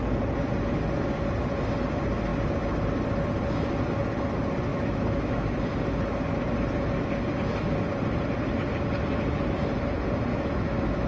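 Floating jet aerator running steadily, its motor humming at one unchanging pitch over the rush of the water it churns.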